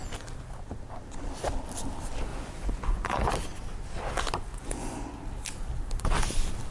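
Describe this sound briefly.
Close rustling, scraping and scattered sharp clicks from a notebook and pen being handled.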